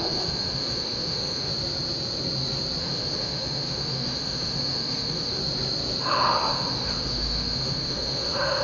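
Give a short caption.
Crickets chirping in a steady high-pitched trill.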